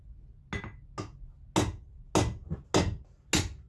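Hand hammer striking hot steel on an anvil, six blows about every 0.6 s, the first two lighter than the rest, each with a short metallic ring. The blows are forging a notch into a knife blank where the handle will start.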